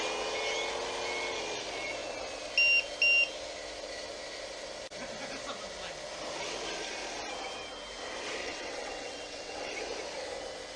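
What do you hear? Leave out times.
1/14-scale RC hydraulic wheel loader working, its motor and hydraulic pump whining and rising and falling in pitch as it moves. There is a run of short reversing-style beeps.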